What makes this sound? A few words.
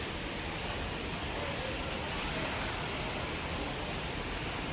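background noise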